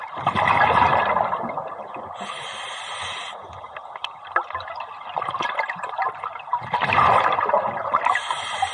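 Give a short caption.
Scuba diver breathing underwater through a regulator.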